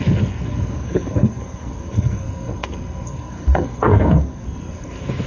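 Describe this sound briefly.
Scattered knocks, clunks and scraping from crabs being dug out of ice in a boat's console cooler and dropped into a plastic bucket.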